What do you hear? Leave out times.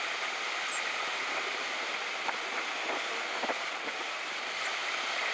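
Car cabin noise while driving, fast-forwarded: a steady, high rush of road and engine noise.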